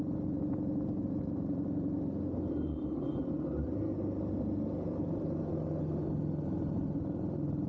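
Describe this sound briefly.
Royal Enfield Himalayan 450's single-cylinder engine running steadily while riding.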